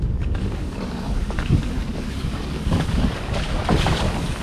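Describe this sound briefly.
Wind rumbling on the microphone of a camera carried while skiing, over the hiss and scrape of skis sliding on packed snow.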